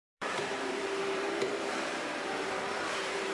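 The recording cuts in suddenly just under half a second in: a loud, steady noise of electric fans in the hall, with a few faint steady tones underneath.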